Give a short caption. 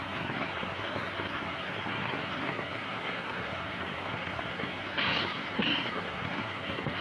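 Steady hiss with faint crackles and clicks from an old optical film soundtrack.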